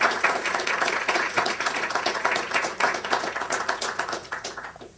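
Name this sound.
applause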